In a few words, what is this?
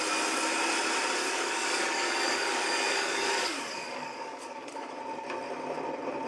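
table saw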